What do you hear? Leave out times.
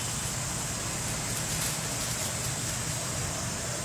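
Steady outdoor background noise, a low rumble under a high steady hiss.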